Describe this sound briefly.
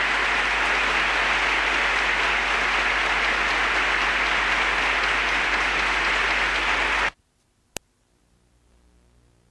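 Audience applauding steadily at the close of a solo piano piece.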